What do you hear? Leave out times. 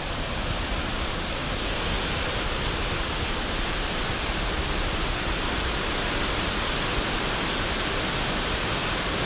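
Waterfall rushing: a steady, unbroken hiss of falling water.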